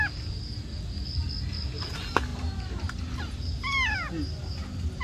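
Newborn kitten mewing: three short high cries, each falling in pitch, one at the start, one about three and a half seconds in and one near the end. A steady high insect trill runs underneath.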